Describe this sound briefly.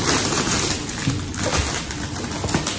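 Paper and cardboard rustling as hands sort through a gift box of cards and envelopes.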